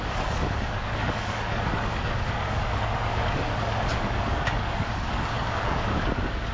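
Wind rumbling steadily on the microphone aboard a small open fishing boat, with a couple of faint light knocks from the boat.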